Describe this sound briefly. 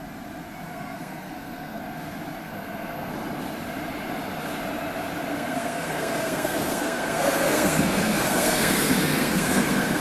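Fukuoka City Subway Nanakuma Line 3000 series linear-motor train pulling into an underground station.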